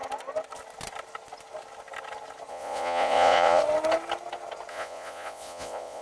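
Small clicks and rustles of electrical wires being handled and fitted at a breaker panel, over a steady faint hum and a wavering background noise that swells about three and a half seconds in.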